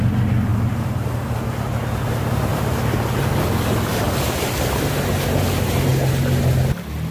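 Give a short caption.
Pickup truck engine running as a Toyota Tacoma drives up a shallow creek.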